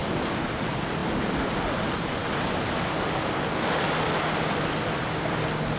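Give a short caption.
Ocean waves breaking and surf washing, with wind on the microphone.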